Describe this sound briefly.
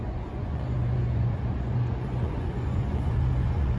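CrossCountry Voyager diesel multiple unit moving past along the platform, its underfloor diesel engines running with a steady low hum that grows louder as the cars draw level.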